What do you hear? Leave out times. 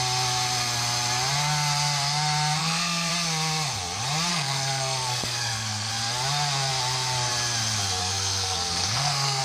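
Chainsaw cutting into a poplar trunk.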